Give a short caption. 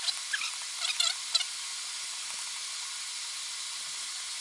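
Sped-up voices chattering in short, high-pitched squeaky bursts over a steady hiss.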